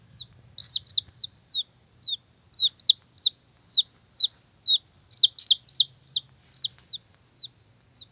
Sound effects > Animals
Recorded with an LG Stylus 2022.